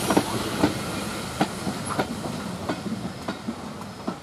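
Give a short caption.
Steam train passing close by: the locomotive's steam hiss builds as it approaches.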